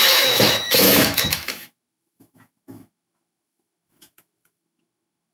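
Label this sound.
cordless driver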